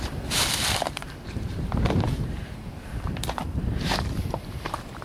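Footsteps crunching irregularly through dry leaves and brush, over a low rumble of wind on the microphone.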